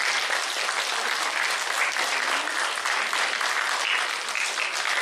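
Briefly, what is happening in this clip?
Audience applauding.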